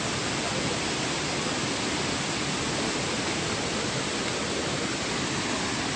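Steady, even rush of a stream's flowing water.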